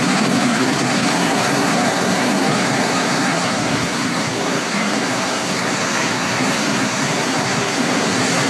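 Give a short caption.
Steady wash of ocean surf breaking on a sandy beach, a continuous rushing noise that eases and swells slowly.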